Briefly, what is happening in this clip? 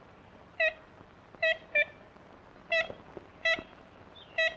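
Ivory-billed woodpecker calling.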